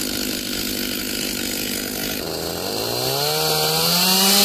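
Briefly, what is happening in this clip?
Stihl MS 500i fuel-injected two-stroke chainsaw running at full throttle through a log, the engine note sagging briefly a few times as the chain loads up in the cut.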